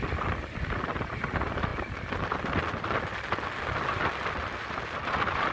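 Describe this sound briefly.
Wind buffeting the microphone in gusts over a steady low engine rumble.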